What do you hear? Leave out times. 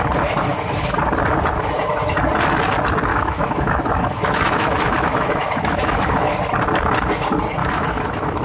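Passenger train coach running along the track: a steady rumble with scattered clicks of the wheels on the rails, and wind on the microphone at the open window.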